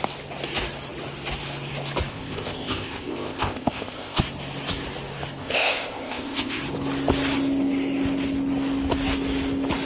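Footsteps on dry fallen leaves and then on a dirt track, as an irregular series of short scuffs and steps. A steady low hum runs underneath and shifts to a higher tone about two-thirds of the way through.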